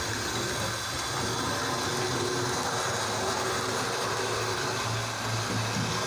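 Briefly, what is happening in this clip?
Two Wrenn N7 OO gauge model tank locomotives running along model railway track, hauling a coach: the steady running noise of their small electric motors and wheels on the rails, with a low hum.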